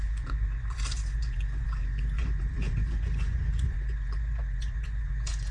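Crunchy biting and chewing of a cucumber-topped bagel, a run of short crisp clicks, over a steady low hum.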